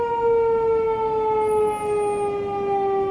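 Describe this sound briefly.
Fire engine siren sounding one long tone that falls slowly and steadily in pitch.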